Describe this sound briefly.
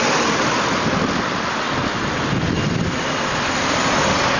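Town-centre road traffic.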